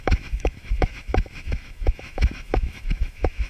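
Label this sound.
footsteps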